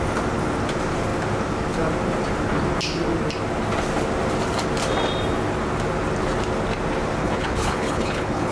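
Steady mechanical drone of workshop background noise with a low hum, unchanged throughout, and a single short metallic clink about two and a half seconds in.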